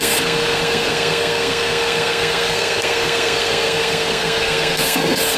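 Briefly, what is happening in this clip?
Creality Ender-2 Pro 3D printer printing PLA with its fans at full speed: a steady whir with a steady whine.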